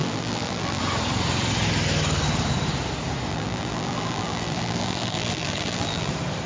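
City street traffic noise. A vehicle swells and fades about one and a half to two and a half seconds in, and a motorbike passes close by about five and a half seconds in.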